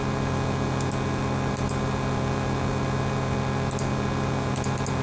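Computer mouse clicking: quick double-clicks and single clicks at about five moments, while items in a Microsoft Access window are selected and opened. A steady low hum runs underneath.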